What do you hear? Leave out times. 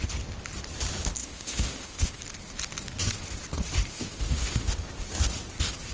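White-tailed deer hooves crunching in crusted snow: irregular crunches and clicks over a steady hiss.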